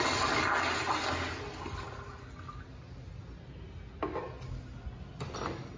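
Toto CT705 flushometer toilet flushing: a loud rush of water that fades away over about three seconds as the bowl drains. A few sharp metallic clicks follow near the end, from the stall-door latch being worked.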